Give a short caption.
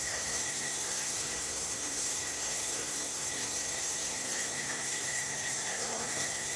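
Automatic packaging-line machinery running steadily: a constant loud hiss with a thin, steady whine through it and no distinct strokes.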